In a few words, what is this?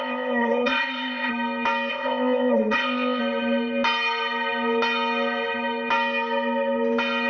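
church bell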